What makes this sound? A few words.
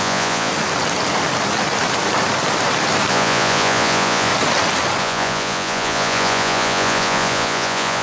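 rain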